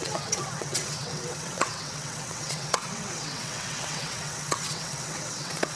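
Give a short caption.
Pickleball rally.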